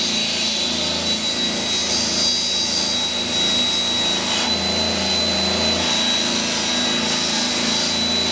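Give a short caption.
Stationary woodworking cutter running steadily while an oak board is pushed along its fence to mill a rebate.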